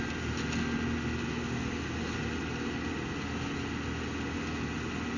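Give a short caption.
ODB LCT650 trailer leaf vacuum running steadily, its engine droning under a constant rush of air as raked leaves are drawn into the intake hose. A few brief faint ticks sound over it.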